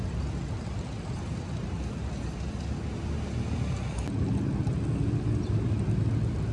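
Outdoor city ambience: a steady low rumble of traffic and wind on the microphone.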